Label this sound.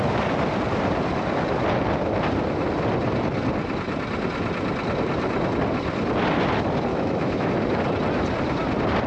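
wind and aircraft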